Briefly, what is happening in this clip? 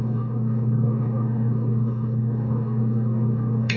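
Steady low hum throughout.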